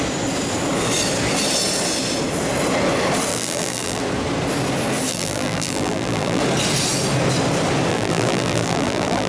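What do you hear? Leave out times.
Autorack freight train rolling past: a steady rumble and clatter of the cars on the rails, with wheels squealing now and then.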